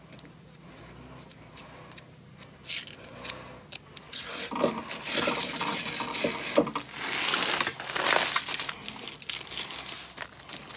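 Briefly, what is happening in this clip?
Blue masking tape being peeled off a freshly painted mower-deck pulley, tearing and crinkling.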